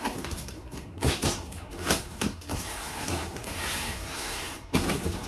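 Cardboard shipping box being handled and turned around on a tabletop: scattered knocks and taps, with a longer scraping rustle of cardboard in the middle.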